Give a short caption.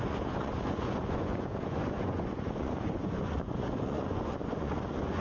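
Wind buffeting the microphone aboard a boat on open water, a steady rush of wind and water noise with no clear engine tone or distinct knocks.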